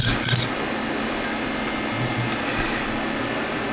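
A few quick small metallic clicks of fly-tying tools being handled at the vise in the first second, then only a faint hiss.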